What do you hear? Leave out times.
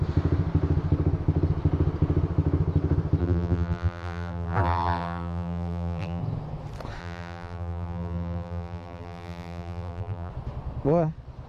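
Motorcycle engine running steadily.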